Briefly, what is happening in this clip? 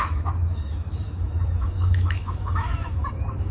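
Chickens clucking, with several short, loud squawking calls spread through. A steady low rumble runs underneath.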